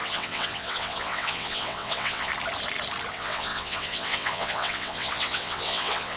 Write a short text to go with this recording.
Ambiente del patio de la Casa Invisible, Centro Cultura de Gestion Ciudadana